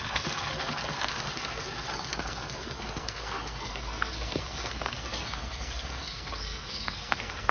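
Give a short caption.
Light rain pattering and dripping, with single drops ticking sharply on surfaces now and then.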